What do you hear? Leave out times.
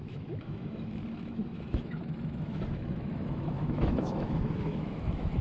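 Wind buffeting an action camera's microphone while riding a mountain bike, with rolling tyre and bike noise rising and falling unevenly.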